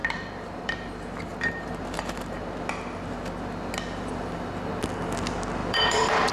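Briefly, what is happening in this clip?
Kitchen utensils clinking against a cooking pot and dishes: a handful of light, briefly ringing clinks.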